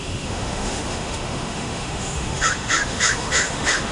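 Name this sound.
corvid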